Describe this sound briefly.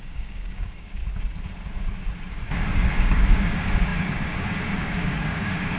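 Mountain bike rolling fast downhill: a steady low rumble of wind on the action camera's microphone.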